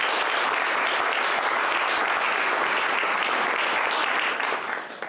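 Audience applauding: steady, dense clapping that dies away about four and a half seconds in.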